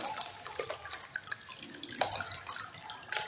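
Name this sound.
water sloshing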